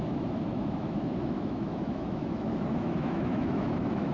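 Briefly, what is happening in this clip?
Sea waves washing and breaking against a capsizing ship's hull, with wind buffeting the microphone.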